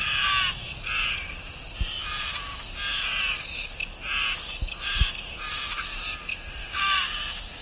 Soundscapes > Nature
Tinamou bird Peruvian Amazon jungle sound
undulated tinamou in the Peruvian amazon
bird, jungle